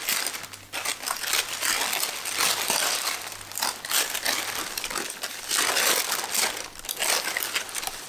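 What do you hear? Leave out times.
Paper wrapping crinkling and rustling in irregular bursts as cut flowers and eucalyptus stems are handled on it.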